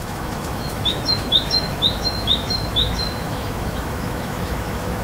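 A small songbird singing a quick run of about six repeated high notes, roughly two a second, starting about a second in, over a faint steady background hush.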